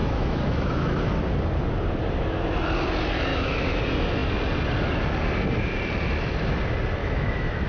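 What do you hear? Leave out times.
Steady road and wind noise from riding a motor scooter in traffic, the low end heavy with wind buffeting the microphone.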